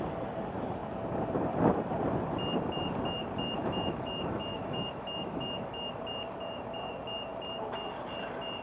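Pedestrian crossing signal beeping, a row of short high pips at one pitch, about four a second, that starts about two and a half seconds in and stops near the end, sounding while the crossing is open to pedestrians. Under it, steady traffic and street noise, with a knock about one and a half seconds in.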